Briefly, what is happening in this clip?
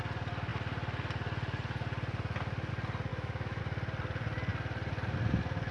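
Small motorbike engine running steadily at low speed while riding along a dirt track.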